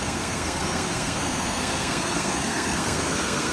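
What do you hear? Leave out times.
Creek water rushing white through the bypass channel below the dam, a steady rush that grows gradually louder as the microphone comes closer.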